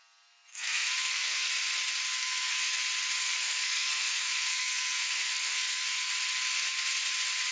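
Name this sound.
magnetic drill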